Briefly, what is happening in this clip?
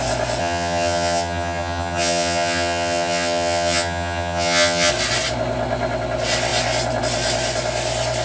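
Bench-mounted wheel motor running with a steady hum while a revolver hammer is pressed to the spinning wheel in repeated passes, giving a scratchy grinding hiss that comes and goes. The wheel is polishing rust and dark spots off the hammer along its original brush marks.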